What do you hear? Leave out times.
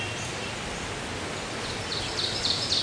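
Steady outdoor background hiss.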